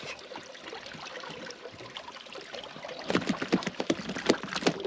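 Water sloshing, then from about halfway in a quick, irregular run of sharp splashes and knocks.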